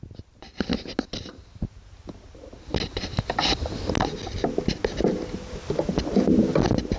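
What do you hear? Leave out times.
Irregular metal clicks, taps and scraping from hand work on an outboard motor's linkage and fasteners, with patches of rubbing noise close to the microphone.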